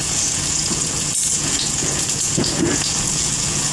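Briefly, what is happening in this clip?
Vegetable fritters shallow-frying in hot oil in a pan.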